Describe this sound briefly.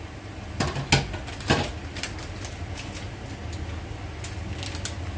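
Kitchen handling at a frying pan over a steady low hum.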